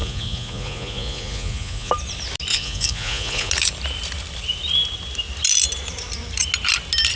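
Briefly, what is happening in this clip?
A glass bottle struck with a knife on a stone to break its top off: a series of sharp, irregular clinks and knocks.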